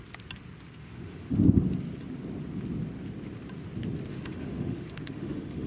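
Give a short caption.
Thunder during a night thunderstorm.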